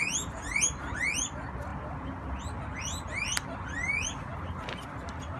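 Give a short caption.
Guinea pig wheeking.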